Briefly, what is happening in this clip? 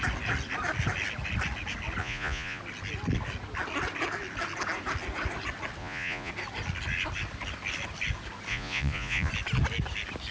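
A flock of ducks quacking, many calls overlapping without pause, with a few low thumps.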